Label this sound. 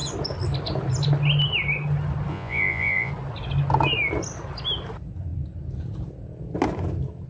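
birds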